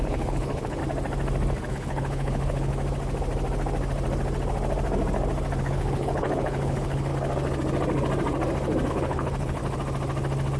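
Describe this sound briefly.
Helicopter engine and rotor heard from inside the cabin: a steady drone with a strong low hum.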